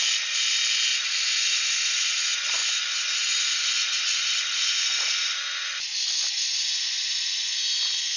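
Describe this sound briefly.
Benchtop bandsaw cutting a solid-wood board: a long, steady, high hissing cut with a whine.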